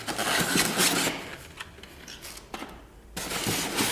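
Hands handling a cardboard box and its white foam packing insert: an irregular rustling and scraping of cardboard and foam rubbing. It thins out in the middle and picks up again about three and a half seconds in.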